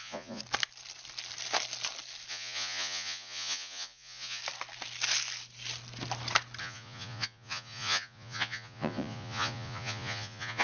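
Thin plastic shrink-wrap crinkling and tearing as it is peeled off a Blu-ray case, with many small clicks of the plastic case being handled.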